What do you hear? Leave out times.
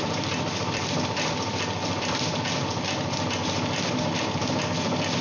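Wood lathe spinning a large beech-wood block while a hand-held turning chisel cuts it: a steady motor hum.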